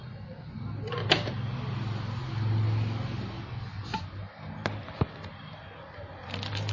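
Sharp plastic clicks and taps from a CD case and its packaging being handled, a few spread out and a quick cluster near the end, over a low rumble that swells twice.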